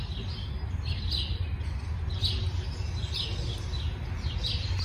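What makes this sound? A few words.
bird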